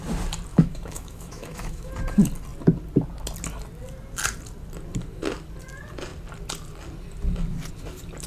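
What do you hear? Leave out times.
Close-miked chewing and biting of soft flatbread dipped in curry, with wet mouth sounds and many small clicks and smacks.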